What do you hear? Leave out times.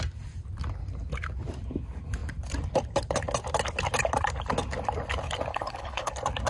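Camp breakfast being cooked: food crackling and sizzling in a pan.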